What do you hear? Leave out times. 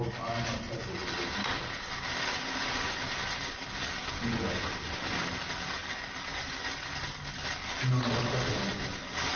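Steady sizzling hiss from a stainless pot of water and ice cubes heating on a hot radiant ceramic hob.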